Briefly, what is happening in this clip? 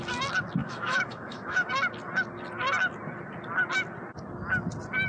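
Waterfowl calling.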